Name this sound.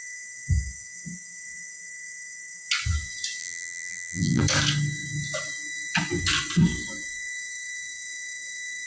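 room tone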